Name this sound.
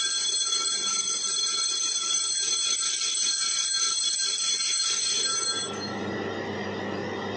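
bell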